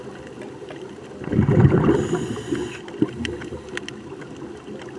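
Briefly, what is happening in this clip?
Scuba diver breathing through a regulator underwater.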